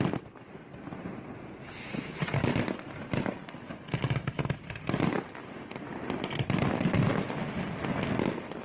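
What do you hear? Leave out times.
Fireworks display: aerial shells launching from the ground and bursting overhead, a loud, irregular string of sharp bangs in quick succession, some overlapping.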